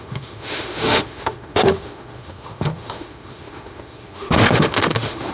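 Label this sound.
cordless driver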